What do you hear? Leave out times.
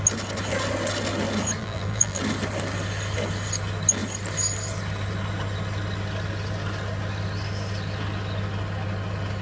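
Metal lathe running while a 14.5 mm twist drill bores into a spinning aluminium bar: a steady motor hum under a high squeal from the drill that comes and goes, with scattered sharp clicks.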